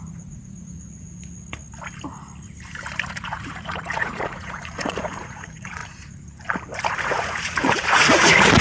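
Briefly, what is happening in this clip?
Shallow muddy water splashing and sloshing as someone wades and gropes with their hands.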